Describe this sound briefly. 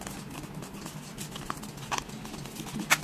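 Foam 3D puzzle pieces being handled, bent and pressed together.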